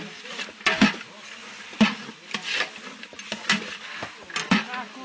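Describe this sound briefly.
Long-handled metal ladle stirring buff (water-buffalo meat) curry in a large metal cooking pot, knocking and scraping against the pot again and again at an uneven pace.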